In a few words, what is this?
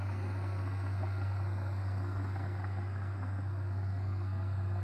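bulldozer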